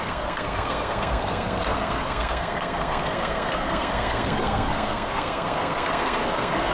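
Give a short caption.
Gauge 0 model train running on its track, the metal wheels clicking over rail joints and points.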